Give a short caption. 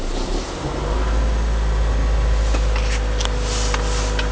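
Isuzu NPR box truck's 3.0-litre four-cylinder diesel idling.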